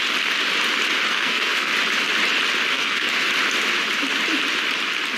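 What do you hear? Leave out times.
A large audience applauding.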